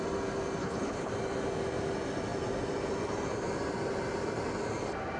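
Steady drone of aircraft engines in flight, an even rushing noise with a constant hum under it; the highest hiss thins out near the end.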